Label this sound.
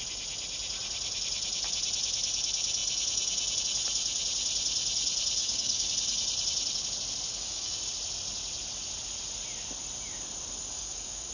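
insects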